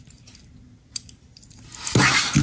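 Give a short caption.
Small toy cars being handled in the fingers.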